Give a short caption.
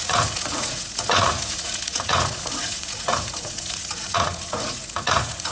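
Kitchen work.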